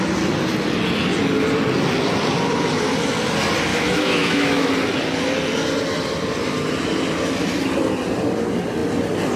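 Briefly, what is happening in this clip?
A pack of winged sprint cars racing, their V8 engines running hard together in a steady, loud drone, with several engine notes rising and falling as the cars go through the turns.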